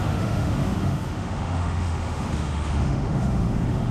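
Road traffic passing close by: car and motorcycle engines and tyre noise, a steady low rumble.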